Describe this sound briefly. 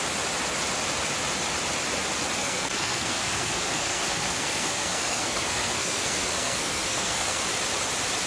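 Waterfall: loud, steady rushing of falling water.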